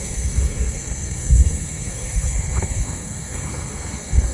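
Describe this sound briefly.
Outdoor field ambience: a steady high-pitched drone of insects, over a low, uneven rumble of wind on the microphone.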